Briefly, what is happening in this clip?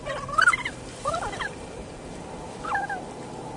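Short, gliding bird calls, about five of them, over a low steady hum.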